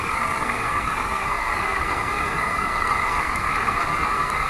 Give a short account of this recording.
Underwater recording (3m deep) which in parts sounds more like a fireplace for me. Recorded with Cold Gold Hydrophone on Tascam DR 100 Mk3.